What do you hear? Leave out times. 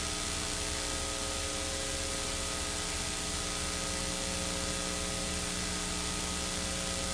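Steady electrical hum and hiss, with no other sound: the noise floor of a silent home movie's transfer.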